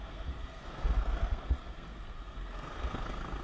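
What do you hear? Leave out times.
Go-kart running at speed, heard from on board: a motor whine that rises in pitch several times as the kart accelerates, over heavy low rumble and buffeting on the microphone.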